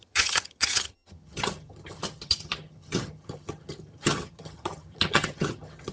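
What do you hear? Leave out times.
Slime being stretched and kneaded by hand.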